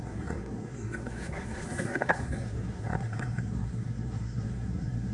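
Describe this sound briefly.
A steady low hum with a few faint clicks and handling knocks.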